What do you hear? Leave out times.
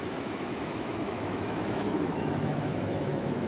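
Garratt steam locomotive 6029 and its carriages passing close by at speed.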